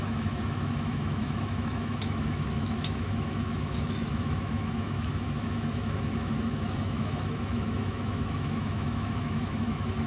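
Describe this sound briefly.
Clay pot of soup simmering on the stove: a steady low rumble, with a few light clinks against the pot.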